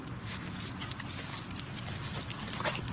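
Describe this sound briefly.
Dogs whimpering, with scattered light clicks over a low steady rumble.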